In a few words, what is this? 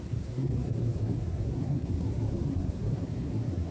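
thunder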